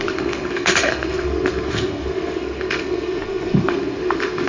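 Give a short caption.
Scattered clicks, taps and crinkles of plastic candy packaging being handled and opened: plastic egg-shaped sweet containers and wrappers, with scissors at work.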